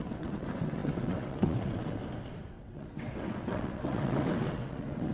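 Metal-legged chair pushed across a stage floor, its feet scraping and juddering in two long drags with a short break about two and a half seconds in, and a sharp tick during the first drag.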